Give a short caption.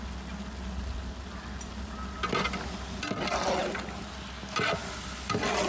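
Tender-jackfruit biriyani masala sizzling steadily in a large metal pot.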